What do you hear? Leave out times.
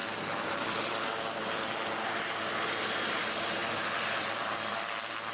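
Helicopter hovering and flying slowly with a sign slung beneath it on a long line: a steady drone of rotor and engine.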